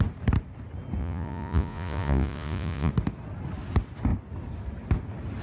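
Aerial fireworks shells bursting, about ten sharp bangs in irregular succession, some in quick pairs.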